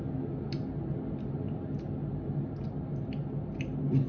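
Small plastic seasoning sachet being handled and torn open, giving a few scattered sharp crackles over a steady low hum.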